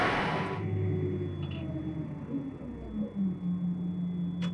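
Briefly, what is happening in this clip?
Seeding rig working through the field.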